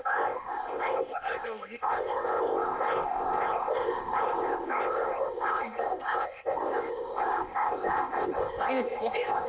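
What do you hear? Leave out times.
A pack of hounds baying and howling up a tree at a treed mountain lion, many voices overlapping in one loud, unbroken chorus.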